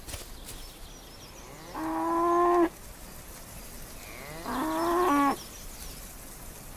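Cow mooing twice, each moo about a second long and growing louder before it cuts off. A third, higher-pitched call begins near the end.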